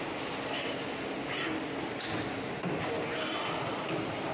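Knee-type CNC milling machine running, its cutter working an aluminium block and then the spindle head rising clear of the part. There is a steady machine noise throughout, with a few sharp clicks and a clunk; the loudest comes about three seconds in.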